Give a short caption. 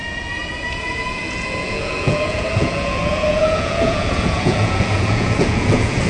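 CAF S200 electric multiple unit pulling away: a whine of several tones climbs in pitch as it accelerates.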